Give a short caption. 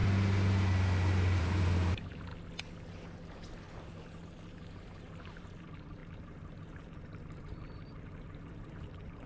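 A boat motor running loud and steady over a rushing noise.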